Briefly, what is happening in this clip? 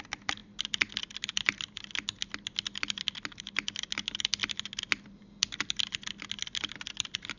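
Steady, fast typing on a TGR910ce mechanical keyboard with a brass plate, lubed and filmed Cherry Vintage Black linear switches and GMK keycaps: a dense run of key clacks.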